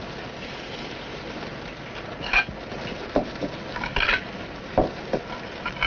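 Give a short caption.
China cups, saucers and plates set down on a cloth-covered table.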